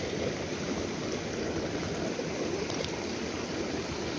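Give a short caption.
Small stream's water running steadily: a continuous, even rushing with no pauses.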